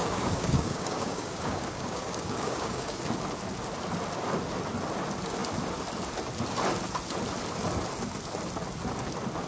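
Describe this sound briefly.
Steady heavy rain falling on the car, heard from inside it as an even hiss.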